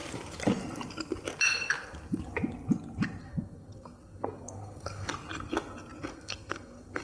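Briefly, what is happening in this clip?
People chewing and biting into fried chicken drumsticks, with scattered crunches and clicks and the odd clink of dishes.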